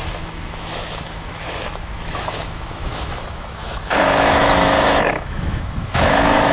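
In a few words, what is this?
sprayer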